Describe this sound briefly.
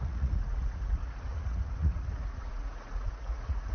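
Small rocky creek flowing over stones: a steady rush of water.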